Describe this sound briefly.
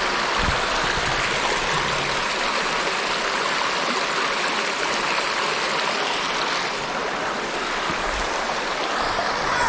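Mountain creek water running steadily over rock slabs and through shallow channels.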